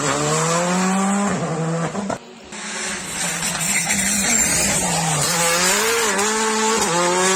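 Rally car engines under hard acceleration: a car accelerates past with its pitch rising and dropping at an upshift about a second in. The sound breaks off suddenly, then a second car approaches, revving up and down through gear changes.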